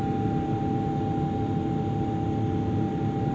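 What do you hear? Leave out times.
Cabin noise of a Boeing 777-200LR in its climb after takeoff: the GE90 engines running at a steady thrust, a constant rushing drone with a steady whine on top.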